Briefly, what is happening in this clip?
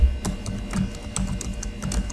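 Typing on a computer keyboard.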